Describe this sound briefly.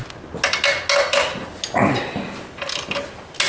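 Socket ratchet clicking in short, irregular bursts, with light metal clinks, as the 13mm nut holding the wires is tightened onto the alternator's stud.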